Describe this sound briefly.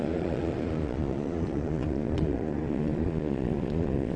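Ocean surf breaking and washing up a sandy beach: a continuous rushing that slowly swells and eases.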